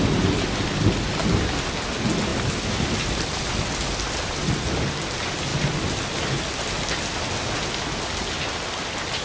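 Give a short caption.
Steady rain.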